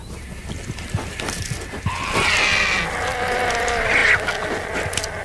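Vultures and a black-backed jackal squabbling over a carcass. About one and a half seconds in, a drawn-out, wavering squealing call begins and lasts about three seconds.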